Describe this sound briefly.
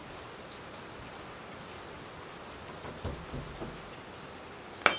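Cookware being handled over a steady hiss: a loud scraping clatter as the large sadj pan is handled.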